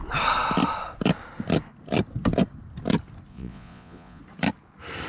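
A freshly landed jack crevalle thrashing on a fishing kayak: a string of sharp, irregular knocks and thuds, about eight in a few seconds, with a short rushing noise near the start and again at the end.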